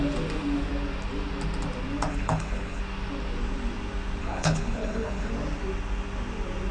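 Computer keyboard keystrokes: a few sparse clicks as a short command is typed, with the loudest click about four seconds in as the Enter key is pressed. A faint steady hum lies underneath.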